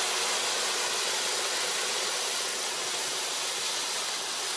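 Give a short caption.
Kubota ER470 four-row combine harvester running while cutting rice, its engine and threshing machinery making a steady mechanical din. The din fades as the machine moves away.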